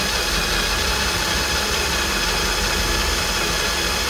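Makita power drill running steadily at low speed under heavy pressure, its bit boring into the head of a rivet in an aluminum boat's transom to drill the rivet out.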